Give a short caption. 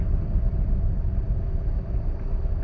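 Car driving slowly over snowy, icy streets, heard from inside the cabin: a steady low rumble of engine and tyres.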